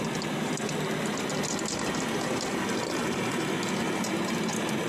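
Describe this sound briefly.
Underwater audio inside a crab trap: a steady low mechanical hum, with many irregular sharp clicks and scrapes of crab shells and claws knocking against the wire trap and the camera housing.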